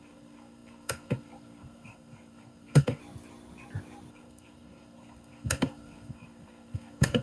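Sharp computer clicks, a handful spread over several seconds, some in quick pairs, over a faint steady hum.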